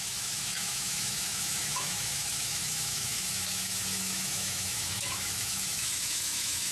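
Steady kitchen background hiss with a low hum, and a few faint light ticks, the clearest about two seconds in and another about five seconds in.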